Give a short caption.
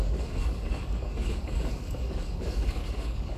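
Freight train wagons rolling past on the track: a steady low rumble with light wheel clatter.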